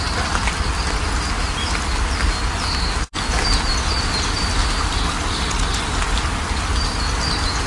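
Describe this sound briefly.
Steady background hiss over a low hum.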